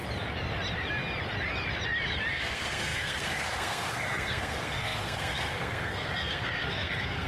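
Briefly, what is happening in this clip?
A flock of geese honking and calling continuously, many overlapping short calls, over a steady low rush of background water or wind.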